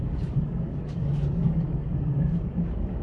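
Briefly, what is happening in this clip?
ÖBB Railjet passenger train running at speed, heard from inside the carriage: a steady low rumble and hum, with scattered sharp clicks.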